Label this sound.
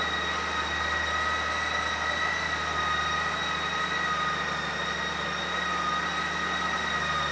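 motorcycle engine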